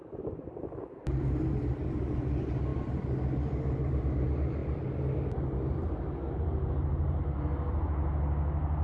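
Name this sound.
machine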